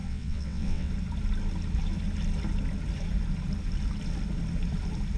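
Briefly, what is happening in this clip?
Steady, muffled low rumble of swimming-pool water picked up by a submerged camera.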